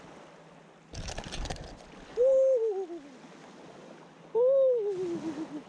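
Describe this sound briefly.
Wind and small waves lapping at the bay shoreline, heard as a steady rush.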